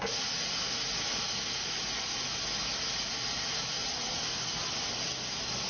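OCA laminating machine running with a loud, steady hiss of air, which starts suddenly and holds even. A sharp click comes near the end, and the hiss then drops lower.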